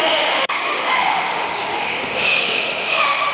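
Gymnasium crowd voices with a basketball bouncing on the hardwood court. The sound drops out sharply for an instant under a second in.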